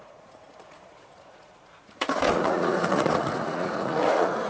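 A skateboard lands on concrete with a few sharp clacks about two seconds in, then its wheels roll steadily over the concrete.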